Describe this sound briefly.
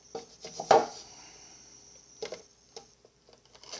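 Plastic deli cups knocking and clattering on a tabletop as they are handled, with paper towel being pulled out of a cup; a series of sharp knocks.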